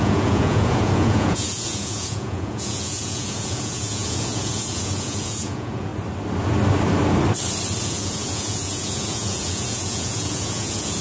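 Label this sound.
spray gun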